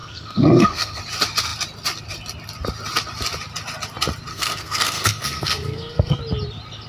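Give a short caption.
Dry fallen leaves and grass rustling and crackling as a dog and a cat play-fight on the ground.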